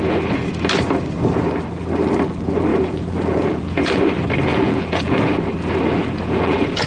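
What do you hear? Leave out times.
Engine of an auger boring machine running with a steady low hum, and sharp metallic clanks at irregular intervals as it bores a passage under a road.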